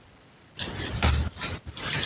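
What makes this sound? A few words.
paper handling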